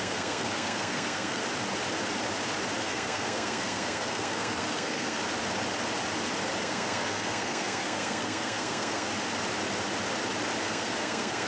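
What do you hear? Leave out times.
Waterfall cascade rushing steadily: a dense, even, unbroken water noise spread from low to high pitches, with no change in level.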